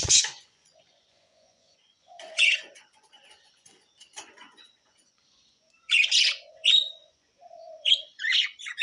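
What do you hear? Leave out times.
Several budgerigars chirping and chattering in quick high bursts and clusters.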